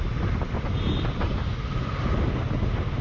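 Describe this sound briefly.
Motorcycle engine running steadily while riding in traffic, heard from the rider's position with a constant low drone under road and wind noise. A voice comes through a few times.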